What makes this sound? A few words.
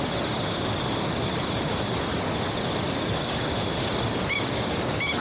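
insects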